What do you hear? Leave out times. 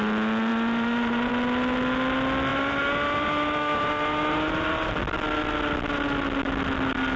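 Honda CBR600 inline-four engine heard from on the bike at full track pace.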